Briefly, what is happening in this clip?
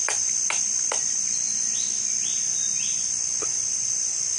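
Insects drone in a steady, high chorus throughout.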